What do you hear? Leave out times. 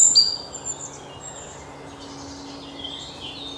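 Small birds chirping.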